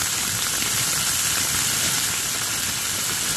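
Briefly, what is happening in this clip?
Steak and bacon frying in a non-stick frying pan, a steady hissing sizzle with a few spits.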